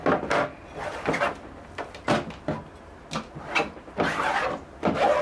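Bonsai root scissors snipping through spruce roots: a string of short, sharp snips with rustling of the root mass between them.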